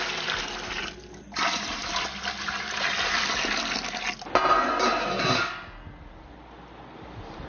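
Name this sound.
pouring liquid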